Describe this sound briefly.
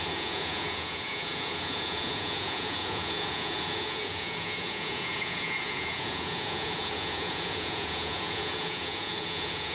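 Large vertical bandsaw running and cutting through logs: a loud, continuous machine noise with a steady high whine.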